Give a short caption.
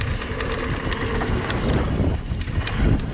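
Mountain bike descending a dry dirt trail: steady wind rush on the action-camera microphone over tyre noise on dirt, with frequent rattles and knocks from the bike over bumps.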